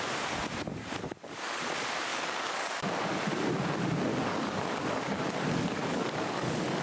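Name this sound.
rain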